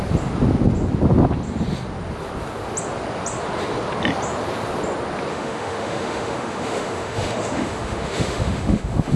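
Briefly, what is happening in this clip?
Footsteps crunching on gravel and wood chips as someone walks, with wind rushing over the microphone.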